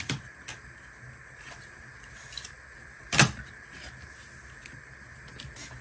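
Trading cards and a rigid plastic top loader handled on a padded mat: faint slides and light clicks, with one louder sharp tap about three and a half seconds in.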